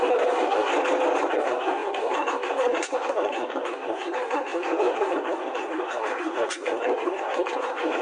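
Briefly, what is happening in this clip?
Forging hammer striking rebar on a steel anvil, a rapid, even metallic clatter.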